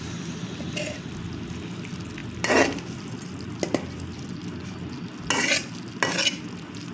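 Spatula stirring and scraping sliced ivy gourd (kovakkai) frying in oil in an aluminium pan, over a steady low sizzle. Four louder scrapes against the pan come between about two and a half and six and a half seconds in.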